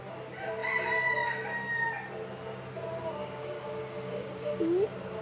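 A rooster crowing once in the background, one long call starting about half a second in and lasting about a second and a half.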